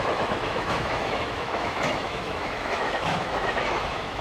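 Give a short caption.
Container freight train hauled by an EF210 electric locomotive passing close by: a steady rumble of wheels on rail with irregular clicks and clatter over the rail joints.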